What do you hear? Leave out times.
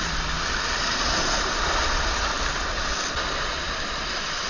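Rushing river water, a steady loud wash of noise, with wind buffeting the microphone in uneven gusts.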